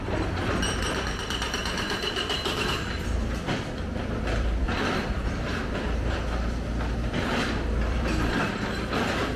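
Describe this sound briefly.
Hyundai 290 crawler excavator's diesel engine running steadily under load with its hydraulics working, and repeated clatter of broken brick and concrete rubble as the bucket digs and dumps it into a dump truck.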